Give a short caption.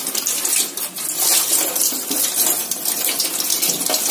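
Tap water running into a stainless steel sink as a plastic cutting board is rinsed under it, the splashing changing as the board is moved.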